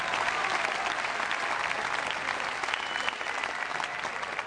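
Arena audience applauding, a dense patter of many hands clapping that eases off slightly near the end.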